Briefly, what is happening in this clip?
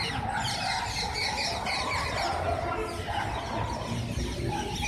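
A dense chorus of many birds chirping and calling at once, without a break, over a steady low rumble.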